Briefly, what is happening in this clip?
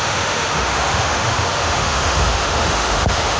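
Seljalandsfoss waterfall crashing down close by: a steady, loud rushing of falling water and spray.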